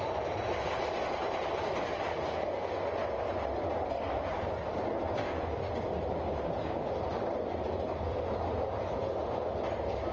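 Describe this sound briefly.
Mine-train roller coaster running on its track: the steady, loud rumble and clatter of the ride train's wheels heard from a seat on the train.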